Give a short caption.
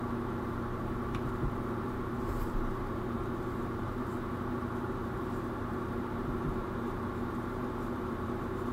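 Steady room tone: a low electrical hum with a few fixed tones over a faint hiss, broken by a few faint clicks.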